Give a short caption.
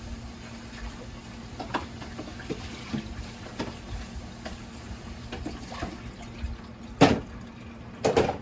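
Broth heating in a frying pan under a layer of frozen asparagus: a steady hiss with scattered small pops and crackles.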